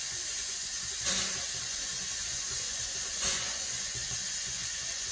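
Steam hissing steadily from a standing LB&SCR A1X Terrier 0-6-0 tank locomotive, with two brief louder surges about one and three seconds in.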